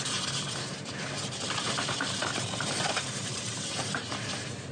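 Plastic tackle box being scrubbed fast: a quick, irregular run of scratchy strokes and small clicks.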